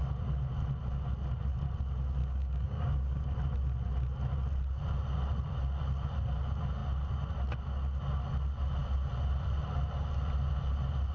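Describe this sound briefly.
Steady, loud wind roar over a bike-mounted action camera's microphone, with road-bike tyres rolling fast on asphalt.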